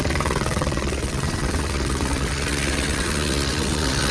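Helicopter XU-018 running on the ground just after landing: a steady high turbine whine over the low, evenly pulsing beat of the rotor.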